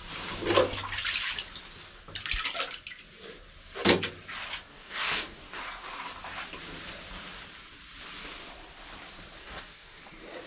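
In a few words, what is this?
liquid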